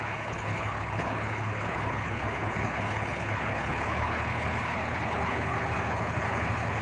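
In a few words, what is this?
tractor engine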